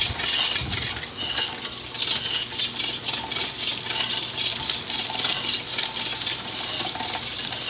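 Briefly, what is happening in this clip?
Homemade electric sugarcane mill running and crushing cane. Its geared rollers make a rapid, continuous clatter over a steady electric-motor hum, and the juice splashes into a metal pail.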